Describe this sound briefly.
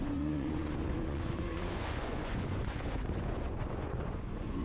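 KTM 250 Adventure's single-cylinder engine running under way, its pitch climbing several times as the bike accelerates, with wind noise on the microphone.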